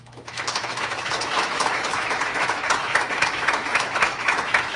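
Audience applauding, starting about half a second in and quickly building to steady, dense clapping.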